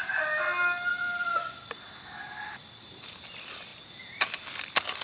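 A rooster crows once at the start, one call of about two seconds, over a steady high cricket trill. A few sharp clicks follow near the end.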